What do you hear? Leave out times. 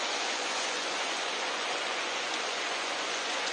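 Steady rain falling, an even hiss of water, with dripping off leaves.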